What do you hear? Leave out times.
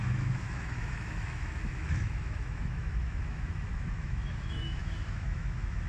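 A procession of large modern farm tractors driving past one after another, their diesel engines running with a steady deep rumble.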